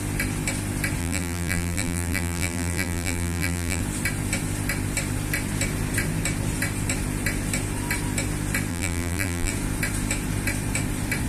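Soviet Slava mechanical wristwatch ticking, a rapid, even run of light ticks over a faint steady hum.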